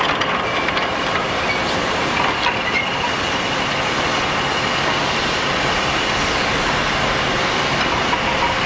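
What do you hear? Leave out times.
Scrapyard crawler crane working a lifting magnet: a steady mechanical running noise with a faint whine and a few scattered metallic clinks.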